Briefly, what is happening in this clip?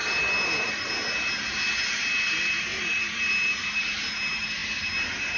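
Handheld leaf blower running steadily, a high motor whine over rushing air, blowing water off a freshly washed car.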